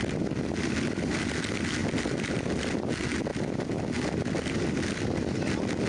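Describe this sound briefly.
Steady rumble of a bicycle rolling slowly over rough, patched asphalt, with wind on the microphone and many small rattles and bumps.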